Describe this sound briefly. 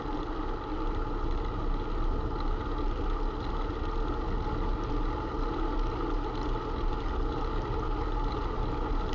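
Steady wind and road noise on a bicycle-mounted camera's microphone while riding, strongest in the low end and unbroken throughout.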